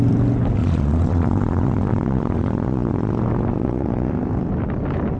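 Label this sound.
engine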